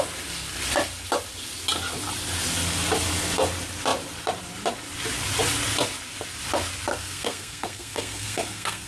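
Metal spatula knocking and scraping against a wok, about two knocks a second, as blocks of tofu are crushed and stirred with meatballs. Oil sizzles steadily underneath.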